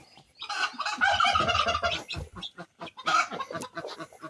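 Poultry squawking in two harsh outbursts: a loud one about a second in lasting over a second, and a shorter one near three and a half seconds. Between them are short repeated clucks.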